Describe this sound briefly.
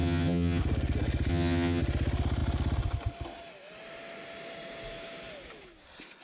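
Husqvarna 501 single-cylinder four-stroke enduro engine running steadily at low revs, with an even firing pulse.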